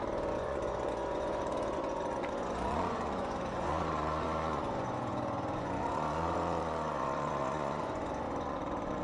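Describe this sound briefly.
Leaf blower engine running steadily while blowing sand off pavers.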